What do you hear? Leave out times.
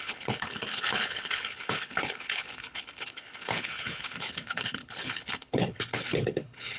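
Pot of collard greens with smoked turkey simmering, with irregular soft pops and ticks.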